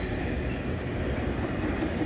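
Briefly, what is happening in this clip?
Freight cars of a long mixed freight train, multilevel autoracks, rolling past close by: a steady, loud, deep rolling noise of steel wheels on the rails.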